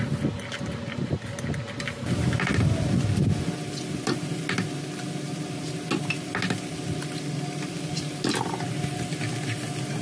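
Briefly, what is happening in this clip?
Julienned carrots stir-frying in a nonstick frying pan.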